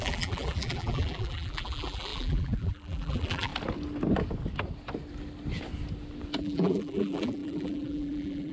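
Wind buffeting the microphone, with scattered clicks and knocks of a fishing rod and kayak being handled as a largemouth bass is brought aboard. A steady low hum sets in about three and a half seconds in.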